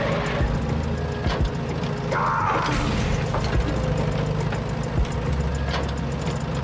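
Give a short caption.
Low, steady engine running and idling for the toy excavator, with scattered knocking clicks.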